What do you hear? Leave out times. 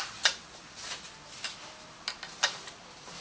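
Hand tools clicking and clinking against the metal of a motorcycle transmission as it is fitted.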